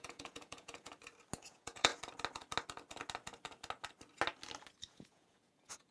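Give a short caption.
Hand screwdriver driving screws through metal brace rods into plastic drawer-slide parts.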